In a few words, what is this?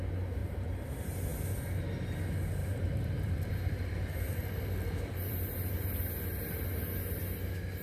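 passenger train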